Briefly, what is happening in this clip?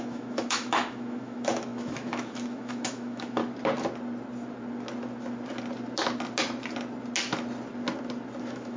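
Plastic snap clips of an HP DV3000 laptop's LCD bezel clicking and popping as fingers pry along its edge, with plastic panel parts knocking on the hard work surface.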